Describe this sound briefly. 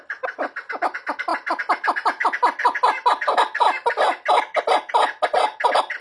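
Chukar partridge calling.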